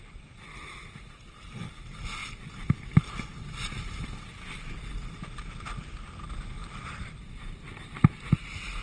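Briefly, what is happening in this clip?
Skis hissing and scraping over groomed snow on a downhill run, with wind rushing over the microphone.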